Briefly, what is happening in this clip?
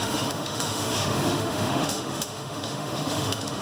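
Chopped garlic sizzling in hot oil in a steel karahi, a steady frying hiss, with a steel spatula scraping and clicking against the pan as it is stirred.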